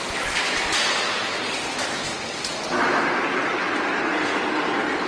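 Cooling water rushing out of the mixing machine's discharge hose and splashing, a steady noise that grows louder about two and a half seconds in.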